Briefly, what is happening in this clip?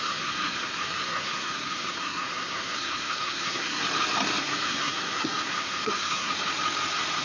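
Ford Excursion SUV engine idling steadily.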